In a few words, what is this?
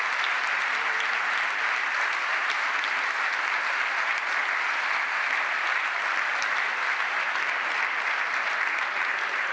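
applause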